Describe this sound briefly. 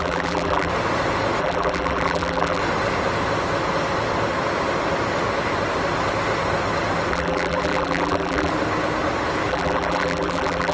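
Diesel locomotives running steadily with a constant engine hum.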